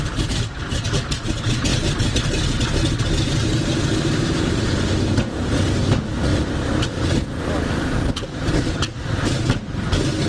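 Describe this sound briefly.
A Douglas C-47 Dakota's Pratt & Whitney R-1830 Twin Wasp radial engine starting.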